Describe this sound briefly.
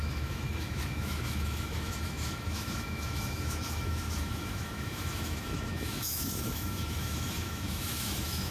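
Freight train of boxcars and covered hoppers rolling past a grade crossing: a steady, heavy rumble of steel wheels on rail.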